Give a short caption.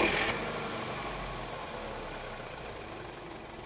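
Car engine starting.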